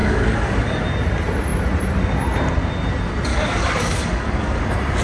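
Street traffic ambience: a steady rumble of road vehicles running past, with a slightly brighter passing sound about three and a half seconds in.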